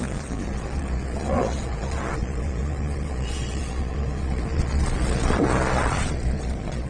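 Truck engine running steadily under the slow roll of its tyre over a plastic snack bag. About five seconds in, a sharp pop as the tyre bursts a sealed, air-filled bag of potato chips.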